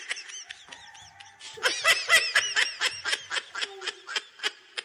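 Snickering laughter: a quick run of short, pitched laughs, louder from about two seconds in.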